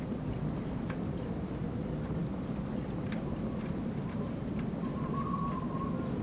lemmer, vuurtorenweg: marina - the city, the country & me: marina
wind blows through sailboat masts and riggings
the city, the country & me: june 21, 2011
21 June 2011, 11:27